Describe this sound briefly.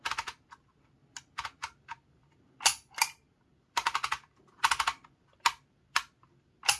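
Hand-held Dymo Organizer Xpress embossing label maker clicking as its letter wheel is turned and its handle squeezed to stamp each letter into plastic tape. Sharp clicks come in irregular clusters, often in quick pairs, with short pauses between letters.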